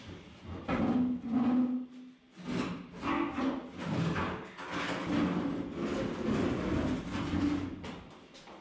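Chevrolet S10 pickup's steel bed being dragged by hand off the frame rails: sheet metal scraping and grinding against the frame, with knocks and bangs. It dies down near the end.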